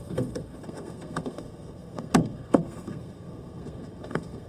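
Felt trunk-lid carpet liner being peeled back by hand, rustling and scraping, with small clicks and two sharper snaps about halfway through.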